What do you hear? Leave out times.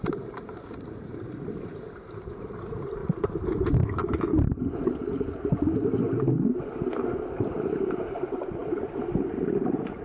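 Muffled underwater sound picked up by a camera submerged in a swimming pool: a continuous churning of water and bubbles stirred by finned swimmers, with many scattered small clicks and knocks.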